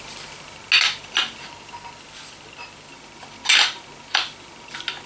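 Angle grinder wheel guard being handled and fitted onto the grinder's gear head: about six sharp, irregular clicks and clacks of hard parts knocking together.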